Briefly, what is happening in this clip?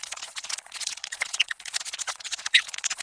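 Footsteps crunching in snow, an irregular run of steps with short pauses between them.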